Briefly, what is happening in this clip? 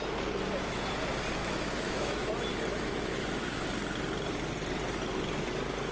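Steady street traffic: cars and motor scooters running along the road, with indistinct voices mixed in.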